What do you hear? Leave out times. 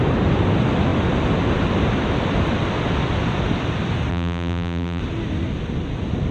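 Ocean surf breaking and washing up a sandy beach, with wind buffeting the microphone.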